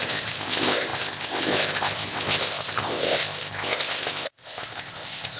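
Splashing and sloshing steps of a cow being led through shallow floodwater. About four seconds in, the sound cuts off abruptly, then comes back as quieter outdoor noise.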